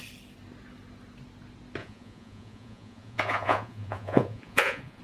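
A metal spoon scraping and tapping against a plastic tub and the food processor bowl as ground coriander is spooned in. A brief scrape comes at the start, then scattered sharp clicks and taps, with a cluster a little past halfway and two louder taps near the end.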